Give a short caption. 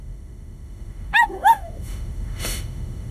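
Small dog vocalizing back in a 'talking' exchange.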